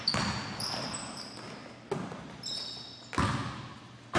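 A basketball bouncing several times on an indoor gym floor, each bounce echoing around the hall, with short high sneaker squeaks from players cutting on the court.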